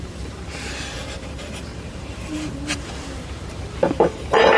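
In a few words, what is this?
angle grinder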